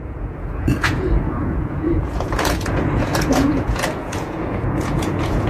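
Steady low background noise fading in, with several sharp clicks and taps scattered through it.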